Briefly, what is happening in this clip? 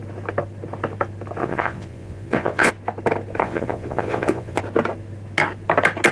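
Screwdriver undoing the screws in the plastic underside of a Henry vacuum's motor unit: irregular clicks and scrapes, in clusters, with a faint steady low hum underneath.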